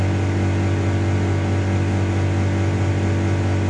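Steady low electrical hum of a running appliance motor, unchanging, with a faint hiss over it.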